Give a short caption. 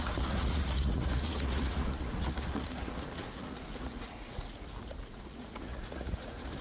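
Giant Trance 29 mountain bike rolling over dry fallen leaves and rocks, with frequent knocks and rattles from the bike on the rough ground. Wind rushes over the microphone in two long swells.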